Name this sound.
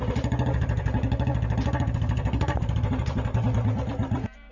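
motorcycle engine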